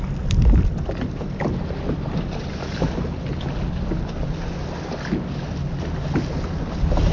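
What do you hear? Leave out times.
A small motorboat's engine running at a steady low hum, with water slapping and knocking against the hull and wind buffeting the microphone.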